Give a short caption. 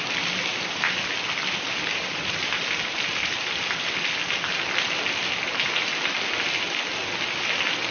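Heavy rain falling steadily, with rainwater pouring from a roof drainpipe.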